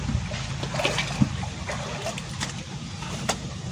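Steady rush of water flowing in a shallow stone-lined stream, with a few sharp knocks and clicks as a plastic bucket is lifted by its handle and carried out of the water.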